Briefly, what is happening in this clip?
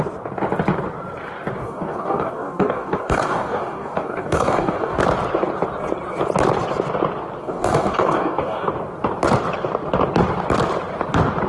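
Fireworks going off all around: a constant run of overlapping bangs and pops.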